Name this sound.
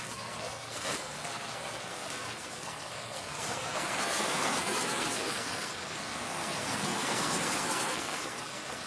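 sea waves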